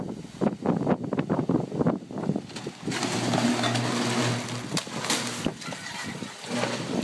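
Downed power line arcing. After a run of sharp snaps and crackles, a loud electrical buzz with a crackling hiss starts about two and a half seconds in. It cuts off near the end as the circuit breaker trips.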